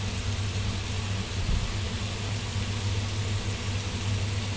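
Pork and bitter gourd stir-fry sizzling steadily in a hot pan, over a constant low hum.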